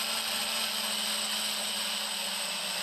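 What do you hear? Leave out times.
FPV quadcopter's electric motors and propellers whining close up, picked up by the quad's own camera.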